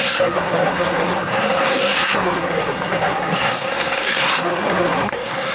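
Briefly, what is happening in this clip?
Woodworking jointer running with a steady motor hum.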